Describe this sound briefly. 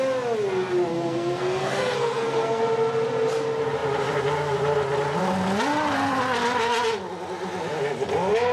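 Ferrari Formula One racing engines in the pit lane.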